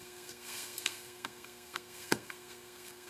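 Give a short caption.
Scattered small metallic clicks and ticks of a screwdriver turning out the diaphragm cover screws on a CV carburetor, coming at irregular intervals over a steady electrical hum.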